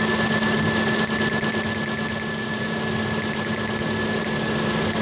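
Car engine idling while a coil-on-plug ignition coil, pulled out of its spark-plug well, sparks to ground in a rapid, uneven ticking. This is a spark test showing that the replaced coil now fires.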